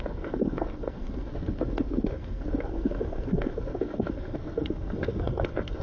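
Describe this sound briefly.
Muffled underwater sound from a camera held below the surface: a low rumble of moving water with scattered clicks and crackles throughout.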